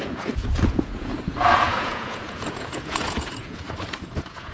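Hands working damp fishing groundbait mixed with bentonite in a bowl: irregular rustling and scraping with a few light knocks, louder about one and a half seconds in.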